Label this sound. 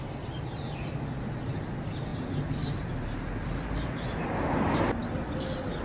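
crossing alarm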